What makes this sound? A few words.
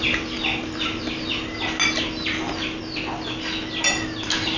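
bird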